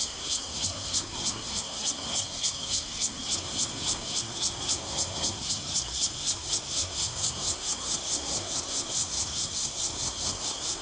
新福里, Guanshan Township - Cicadas sound
Cicadas sound, Traffic Sound, Lawn mower, Very hot weather
Zoom H2n MS+ XY